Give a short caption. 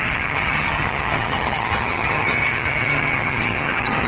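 Steady road traffic on a wide city street, a low rumble and hiss of passing cars and a motor scooter.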